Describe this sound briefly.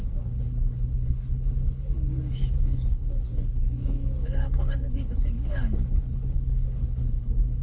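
An SUV's engine and tyres on a gravel mountain track make a steady, loud low drone.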